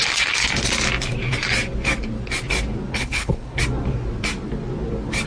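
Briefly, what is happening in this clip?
Aerosol spray paint can spraying red paint.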